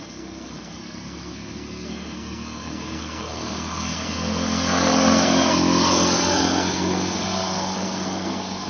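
A motor vehicle passing by. Its engine sound swells to a peak about five and a half seconds in, then fades.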